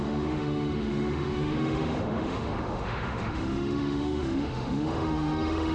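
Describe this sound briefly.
Dirt bike engine running under changing throttle.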